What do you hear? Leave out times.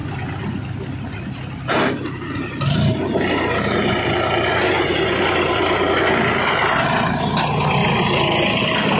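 Diesel tractor engines running and pulling through mud, with scattered clattering from the machinery.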